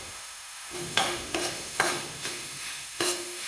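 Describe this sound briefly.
A steel spoon scraping and clinking against a steel kadhai as small pieces of wheat dough are stirred while they fry golden brown in ghee.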